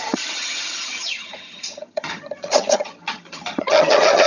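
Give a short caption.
Makita 12V cordless impact driver driving screws through small metal L-brackets into a pine shelf, in short bursts of rapid hammering.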